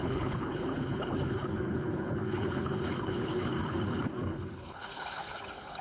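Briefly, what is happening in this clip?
Water running steadily from a bathtub faucet into the tub, with some splashing around a wet dog.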